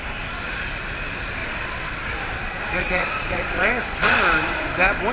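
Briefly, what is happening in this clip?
Electric radio-controlled short course trucks running on a dirt track, heard as a faint steady high whine.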